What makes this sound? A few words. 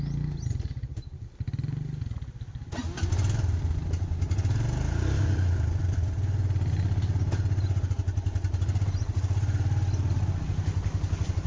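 motorcycle engine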